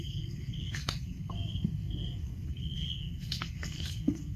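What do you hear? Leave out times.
Outdoor ambience: a steady low rumble with short, high chirps repeating throughout, from a small calling animal such as an insect or bird, and a few faint clicks.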